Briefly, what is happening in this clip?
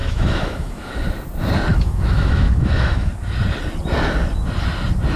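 A man breathing hard and fast from exertion, quick puffs in and out, with wind rumbling on the microphone.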